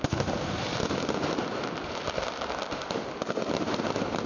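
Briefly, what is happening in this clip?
Aerial fireworks display.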